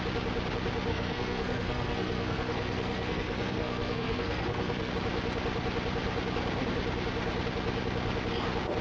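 Electric fan running steadily: a constant motor hum with a rapid pulse, over rushing air. A short knock near the end.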